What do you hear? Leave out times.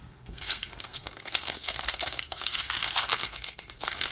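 Foil booster pack wrapper of a Pokémon card pack crinkling and tearing as it is ripped open by hand.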